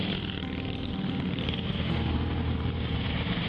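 Motorcycles riding past one after another, a vintage bike followed by a modern cruiser, their engines running at a steady pace.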